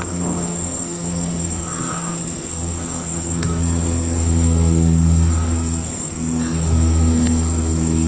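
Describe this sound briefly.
A steady high-pitched insect chorus trilling without a break.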